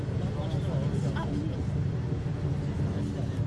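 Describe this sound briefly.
Steady low rumble of a ropeway (aerial tramway) cabin running down its cable.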